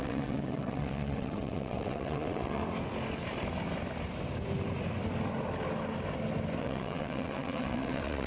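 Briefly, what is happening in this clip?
Large multi-blade military heavy-lift helicopter of the CH-53 type, flying low over the surf and setting down on a beach. Its rotor and turbines make a loud, steady din that does not let up.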